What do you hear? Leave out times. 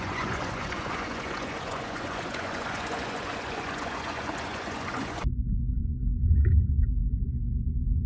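Pond water heard through a submerged action camera: a muffled, low rumble and gurgle.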